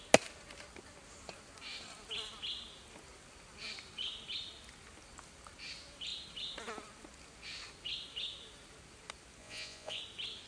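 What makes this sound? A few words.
insects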